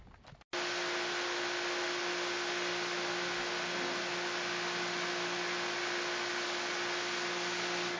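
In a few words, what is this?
horse hooves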